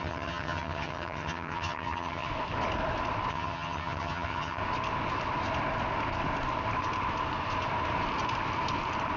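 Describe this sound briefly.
Steady running noise heard from inside a moving vehicle.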